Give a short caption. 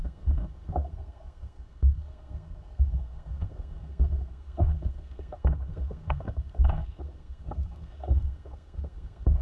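Water slapping against a plastic fishing kayak's hull in light chop.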